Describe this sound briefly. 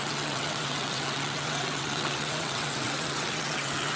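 Water trickling and splashing down artificial-rock decorative fountains into their basins, a steady even rush of falling water, with a steady low hum underneath.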